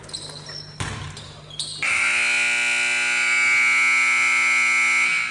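Gymnasium scoreboard buzzer sounding one loud, steady tone for about three seconds, then ringing on briefly in the hall after it cuts off. Before it, a basketball thuds on the hardwood floor a couple of times and sneakers squeak.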